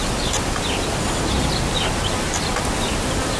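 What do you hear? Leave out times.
Young chicks peeping, with short high cheeps scattered throughout over a steady background hiss, and a few sharp clicks.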